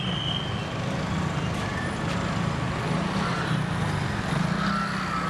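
Steady road traffic: motor vehicle engines running nearby, a low engine drone that swells and eases.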